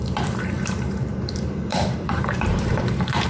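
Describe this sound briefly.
A metal spoon stirs water chestnut flour and water into a batter in a glass bowl.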